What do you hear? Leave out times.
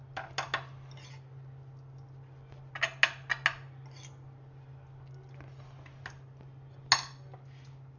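Kitchen utensils clinking and clattering against dishes in irregular taps and scrapes while a marinade is mixed for lamb chops.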